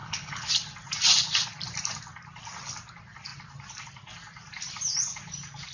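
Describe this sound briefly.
A macaque chewing soft, juicy fruit: irregular wet smacking and squelching mouth sounds.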